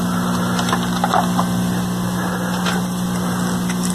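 Steady low electrical hum from a running 1973 Admiral hybrid tube colour TV on the bench, with a few faint clicks; the last click, near the end, comes as a hand takes hold of the set's rotary tuner knob.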